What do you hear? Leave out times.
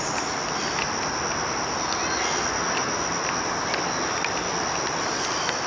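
An insect droning in one steady high-pitched note over an even hiss of forest ambience.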